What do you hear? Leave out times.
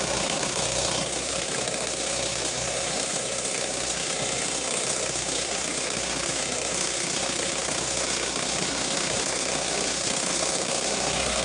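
Small engine-driven water pump running steadily.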